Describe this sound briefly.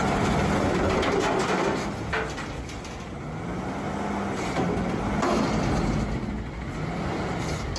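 Autocar ACX garbage truck with a Heil Freedom front-loader body.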